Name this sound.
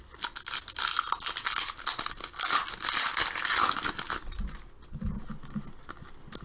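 card pack wrapper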